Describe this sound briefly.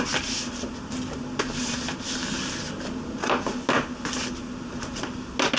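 Paper cover being folded and creased with a bone folder: paper rustling and rubbing.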